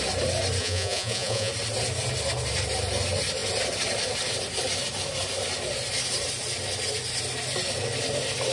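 A steel ladle stirring custard into hot milk in a steel pot, over a steady hiss.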